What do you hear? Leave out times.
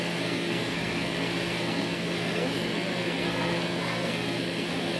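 Steady machine hum with a low drone.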